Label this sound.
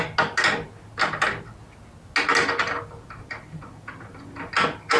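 handled parts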